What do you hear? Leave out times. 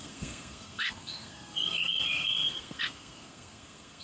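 A striated swallow perched on a hand chirps short, high twittering notes in little bursts of several notes.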